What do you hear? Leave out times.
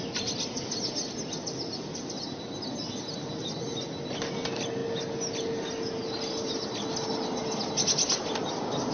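Small songbirds chirping and twittering in quick high-pitched notes throughout, over a steady low background noise of outdoor ambience.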